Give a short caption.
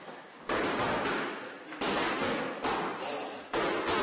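Boxing gloves striking focus pads in quick, repeated punches.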